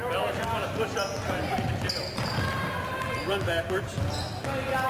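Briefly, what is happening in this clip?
A basketball bouncing on a hardwood gym floor, with indistinct voices of players and spectators echoing in the hall.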